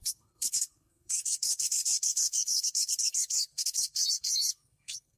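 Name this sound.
sunbird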